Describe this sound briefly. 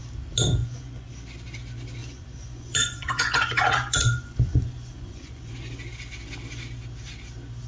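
Hard clinks of glass or ceramic as painting things are handled.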